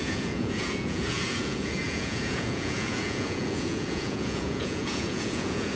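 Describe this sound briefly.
Freight train of autorack cars rolling past: a steady rumble of steel wheels on rail with high-pitched wheel squeal that comes and goes as the cars take the curve.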